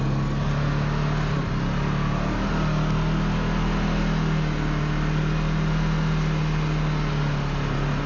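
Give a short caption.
Kawasaki KRX 1000 side-by-side's parallel-twin engine running steadily under light throttle as it drives along a dirt trail.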